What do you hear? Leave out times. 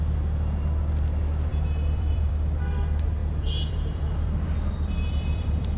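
City street traffic heard from an elevated viaduct: a steady low rumble of vehicles with several short horn toots scattered throughout.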